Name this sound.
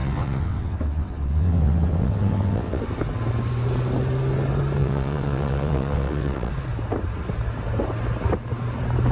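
car engine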